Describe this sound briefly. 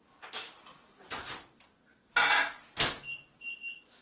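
Camera trolley rolling along a homemade slider rail, pushed back and forth by hand: a few rushing, scraping passes.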